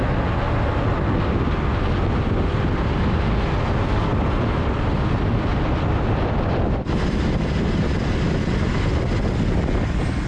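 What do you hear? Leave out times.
Steady wind rush on the microphone mixed with motorbike and road traffic noise, heard while riding on a motorbike through city traffic.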